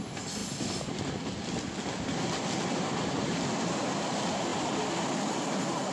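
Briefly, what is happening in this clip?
Sri Lanka Railways Class S14 diesel multiple unit running at speed, heard from the side of the moving train.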